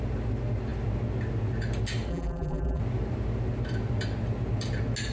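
Scattered metal clicks and clinks from a hand wrench turning the nut of a threaded-rod installer tool, pressing a harmonic balancer onto an LS V8 crankshaft snout. The clicks fall irregularly, about five in all, mostly in the second half, over a steady low hum.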